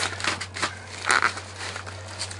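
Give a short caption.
Hands pressing and sliding over a sheet of EVA foam decking, giving soft rustling and scuffing in a few short bursts.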